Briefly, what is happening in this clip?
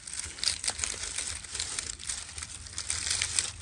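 Dry leaf litter rustling and crackling in irregular bursts as the monkeys and hands move on it, loudest in a few flurries.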